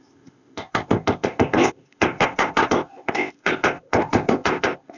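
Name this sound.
arc welder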